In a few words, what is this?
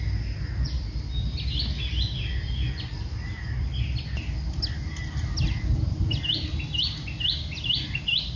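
birds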